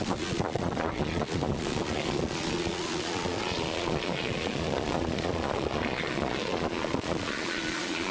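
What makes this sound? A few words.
powerboat engine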